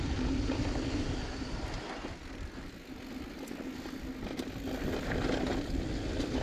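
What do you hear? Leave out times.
Wind rushing over the camera microphone and the tyres of a mountain bike rolling over loose, dusty dirt singletrack on a fast descent, with a steady hum underneath.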